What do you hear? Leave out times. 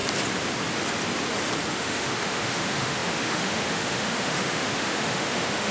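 Steady, even rushing noise, like running water.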